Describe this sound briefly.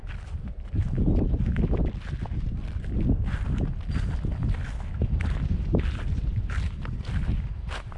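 Footsteps crunching and crackling through dry harvested crop stubble and straw, a steady run of short crisp steps over a constant low rumble.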